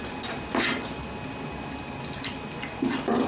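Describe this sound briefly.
Hand mixing flour, spices and water into a pakora batter in a glass dish: irregular knocks, scrapes and squelches against the glass.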